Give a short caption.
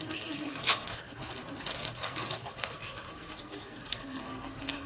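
Soup simmering in a lidded stainless-steel pot: faint bubbling with a few sharp clicks and pops.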